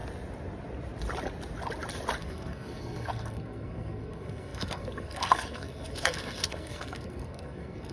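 Steady rush of a shallow river, with a few sharp splashes and knocks between a half and two seconds in and a cluster of them between four and a half and six and a half seconds in, the loudest about five seconds in, as a stringer of steelhead is dipped into the water and lifted out again.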